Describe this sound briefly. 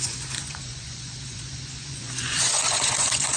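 Kitchen knife cutting deep-fried venison heart and tenderloin on a wooden board: a few faint clicks.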